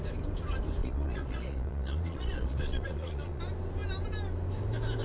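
Car engine and road noise heard inside the cabin as a steady low drone, its pitch stepping up about four and a half seconds in, with people talking over it.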